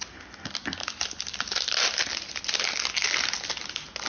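Foil trading-card pack wrapper crinkling and crackling as it is handled and torn open, loudest about two seconds in.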